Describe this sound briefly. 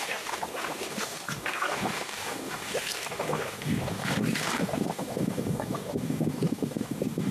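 Waterlogged wet sand squelching and gurgling under a bare foot that presses and works into it. It comes in uneven bursts with small crackling clicks.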